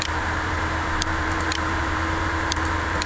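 Several faint, sharp computer-mouse clicks, irregularly spaced, as a line is drawn in CAD software, over a steady low hum and hiss. A brief low thud comes near the end.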